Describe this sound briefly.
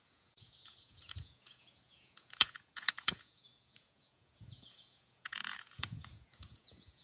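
Scattered small clicks and knocks of miniature utensils and ingredients being picked up and set down on a metal table and wooden board.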